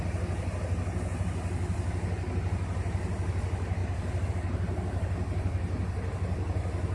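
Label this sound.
crane engine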